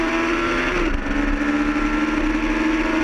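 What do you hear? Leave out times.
Kawasaki ZX-10R's inline-four engine at track speed, heard from an onboard camera over a steady wind rush.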